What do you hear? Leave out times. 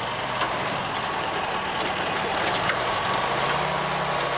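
Military jeep's engine running as it drives slowly up and stops.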